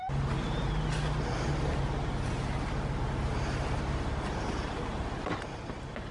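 Steady outdoor rumble of road traffic, with a single sharp knock about five and a half seconds in and two fainter clicks near the end.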